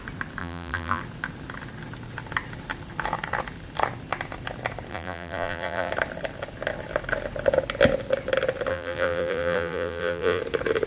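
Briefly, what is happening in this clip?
A thick stream of espresso pouring from the bottomless portafilter of a lever espresso machine, with a soft patter of small crackles and drips.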